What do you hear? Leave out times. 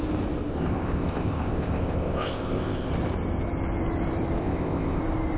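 Sport motorcycle riding at speed, heard from the rider's helmet.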